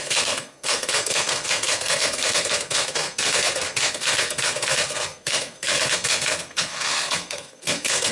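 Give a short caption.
1965 Smith-Corona Sterling manual portable typewriter being typed on steadily.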